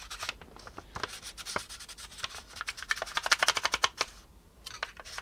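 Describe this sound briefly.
Pencil rubbed rapidly back and forth over paper laid on a plastic model hull to pick up a trace of its edge: quick scratchy strokes.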